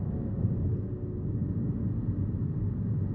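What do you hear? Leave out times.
Steady low rumble of a car driving at road speed: tyre and engine noise heard inside the cabin.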